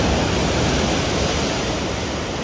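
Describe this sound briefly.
Sea surf washing against a rocky shore.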